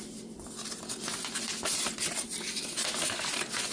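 Paper envelope being handled and opened by hand: crinkling and rustling of paper with scattered small clicks, and one sharper click about three seconds in.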